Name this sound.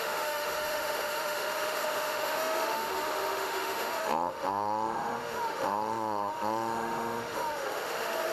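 leaf blower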